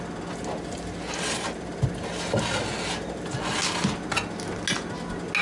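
Wooden spoon stirring a thick cream cheese and shredded cheese mixture in a glass bowl: soft scraping and squishing with occasional light knocks, then a louder clatter of several quick knocks near the end.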